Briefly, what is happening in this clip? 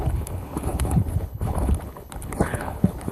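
Irregular knocks and taps close to the microphone, as hands handle things on the surface the camera rests on, over a low rumble.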